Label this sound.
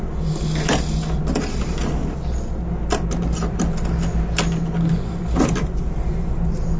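screwdriver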